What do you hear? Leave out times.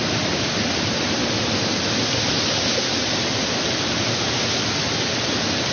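Small waterfall pouring over boulders into a shallow stream: a steady rush of falling water.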